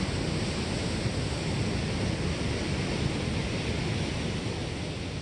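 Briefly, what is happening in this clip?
Loud, steady rushing noise with a flickering low rumble, unbroken and without any distinct events, like wind and surf.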